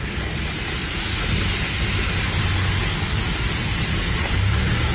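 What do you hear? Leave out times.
Steady rain during a thunderstorm.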